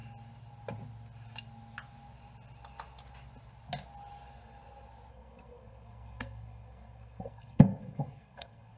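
Light clicks and taps of supplement bottles and containers being handled on a counter, roughly once a second, with a louder knock near the end, over a faint steady low hum.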